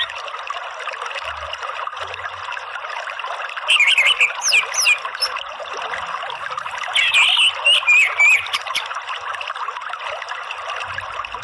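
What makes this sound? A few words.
thrush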